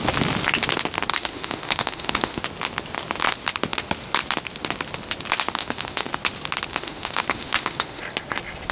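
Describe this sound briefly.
Burning log fire crackling, with many sharp pops and snaps close together.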